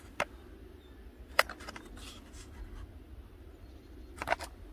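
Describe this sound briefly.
Handling noises from work on a scooter's belt drive: scattered sharp clicks and short bursts of rubbing and scraping as parts such as the drive belt, a caliper and the variator pulley are picked up and moved.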